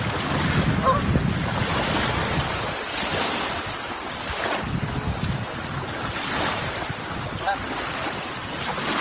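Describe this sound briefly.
Outdoor wind-and-water ambience.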